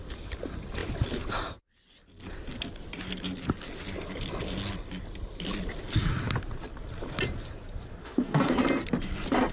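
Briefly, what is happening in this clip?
Close handling noise from a fishing rod and baitcasting reel in a kayak: irregular rubbing and small knocks.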